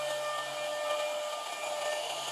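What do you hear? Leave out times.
CNC router spindle running a wide profile cutter through solid wood, milling a moulding groove: a steady high whine over a hiss of cutting.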